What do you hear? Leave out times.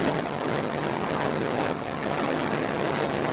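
Whitewater creek rapids rushing steadily over rocks, a loud, even roar of churning water.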